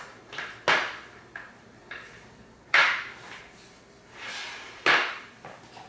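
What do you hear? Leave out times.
Rollerblade-style chair casters being pushed into the sockets of a plastic five-star chair base: about fifteen sharp clicks and knocks at irregular intervals.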